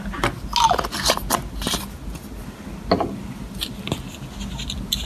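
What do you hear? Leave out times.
Small bottles, plastic screw caps and a dropper being handled and set down on a bench.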